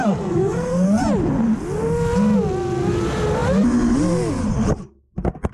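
A 7-inch FPV quadcopter's 2508 1200kv brushless motors and tri-blade props whining, the pitch rising and falling sharply with throttle punches, heard from the onboard camera. The whine cuts off abruptly about four and a half seconds in as the quad sets down, followed by two brief knocks.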